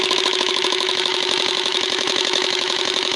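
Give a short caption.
Kirloskar Comet single-cylinder diesel pump-set engine running steadily with a fast, even chugging beat, on its first run after a rebuild with new piston rings and a new head gasket.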